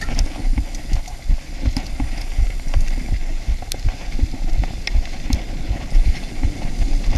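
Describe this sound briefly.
Mountain bike riding over a rough dirt and gravel trail: continuous rattling and knocking of the bike over bumps, tyres crunching on loose stones, with a low rumble of wind on the microphone.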